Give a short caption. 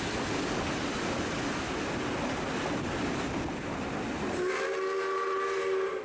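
Steam-hauled passenger train running at night, heard from on board as a steady, loud noise of the train underway.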